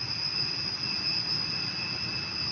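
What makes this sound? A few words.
altar bell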